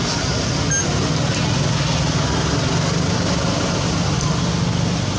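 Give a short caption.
Steady low rumble of engine or traffic noise, without change.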